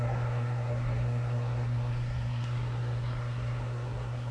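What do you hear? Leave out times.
A steady low hum runs through at an even level, with faint indistinct voices in the background.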